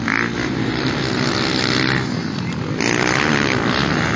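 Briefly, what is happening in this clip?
Motocross dirt bike engines revving hard and falling off as riders jump and corner, the pitch rising and dropping with the throttle. The sound changes abruptly several times.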